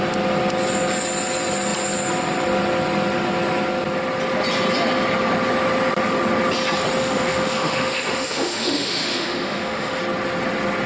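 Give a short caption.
Automatic wire mesh welding and bending machine running.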